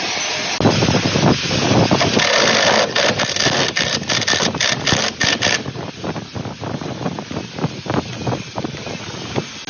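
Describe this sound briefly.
Wooden parts being handled and knocked together during assembly, with many short clicks and knocks. Later on a cordless drill-driver runs in bursts.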